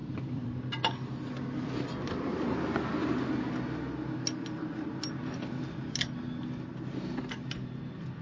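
Steady drone of a lawn mower engine running, swelling louder from about one and a half to four and a half seconds in. Over it come a few sharp metallic clinks of a wrench against the shock's top mounting hardware.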